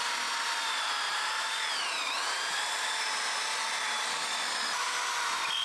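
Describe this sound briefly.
Corded electric drill running steadily as its bit drills out the old rubber of a trailing arm bushing.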